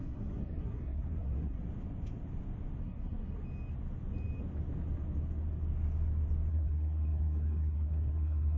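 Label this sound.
vehicle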